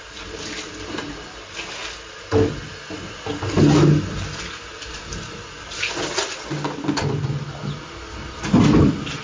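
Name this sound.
dishes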